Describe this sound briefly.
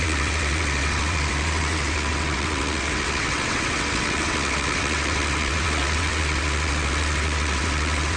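Diesel engine of a passenger train standing at the platform, idling with a steady deep hum.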